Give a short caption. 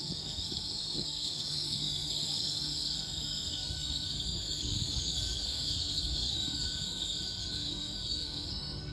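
GWR Hitachi Class 800-series bi-mode intercity train passing along the platform on its underfloor diesel engines.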